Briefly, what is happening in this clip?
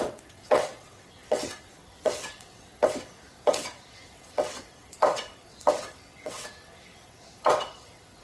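Kitchen knife chopping sea cucumber into small pieces on a cutting board.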